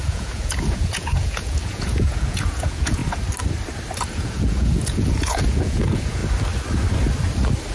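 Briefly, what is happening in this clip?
A man chewing and biting food close to the microphone, crunching raw vegetable dipped in chilli sauce.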